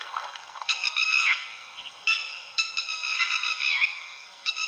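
Dholes (Asian wild dogs) calling to one another with repeated high whistling calls. Each call is a held note that drops in pitch at the end, and some of them overlap.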